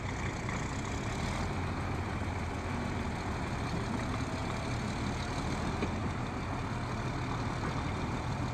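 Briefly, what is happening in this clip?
Caterpillar crawler tractor's diesel engine running steadily at low speed while towing a heavy load.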